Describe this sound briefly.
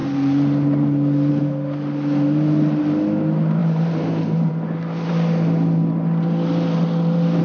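Outboard motor of a small open fishing boat running steadily under way, its pitch shifting a couple of times, over wind and water noise.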